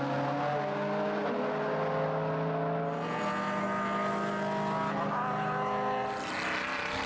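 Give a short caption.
Several race car engines at full throttle as a line of cars accelerates past and away, their notes climbing through the gears and dropping back at each upshift, several overlapping at once.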